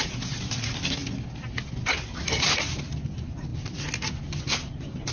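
Long-handled pruning loppers cutting mulberry branches: a handful of sharp snips, the loudest about one and a half seconds in, with leafy branches rustling as they are handled near the end.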